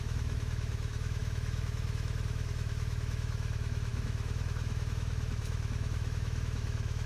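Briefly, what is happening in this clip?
BMW touring motorcycle's engine heard from on board while riding.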